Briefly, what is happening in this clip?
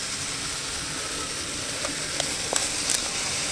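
Model freight train hauled by four Conrail SD40 model diesel locomotives running on the layout track.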